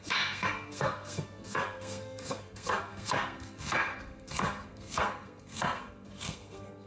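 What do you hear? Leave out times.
Kitchen knife chopping a red onion on a wooden cutting board.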